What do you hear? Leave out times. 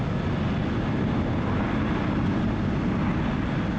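Boeing 767-300ER twin jet engines at takeoff thrust during the climb-out just after liftoff: a loud, steady, deep jet rumble.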